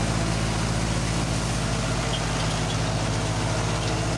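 Al-Ghazi tractor engine running steadily as it powers a tractor-driven thresher, a constant low drone with the thresher's dense rushing noise over it.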